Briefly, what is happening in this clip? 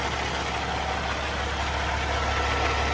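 Peterbilt 579's diesel engine idling steadily on its first run after an oil change, building oil pressure through the fresh oil and new oil filter.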